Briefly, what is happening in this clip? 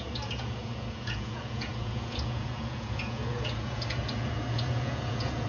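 A few pieces of chopped shallot deep-frying in hot oil in a steel wok, sizzling with scattered small pops, over a steady low hum.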